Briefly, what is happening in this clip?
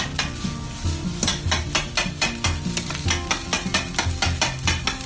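Rice and egg sizzling in a hot frying pan while a spatula stirs and chops through them.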